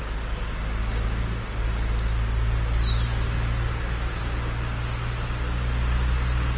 audresseles, hinterhof in meernähe
morgens, vögel in einem innenhof nahe dem meer
fieldrecordings international:
social ambiences, topographic fieldrecordings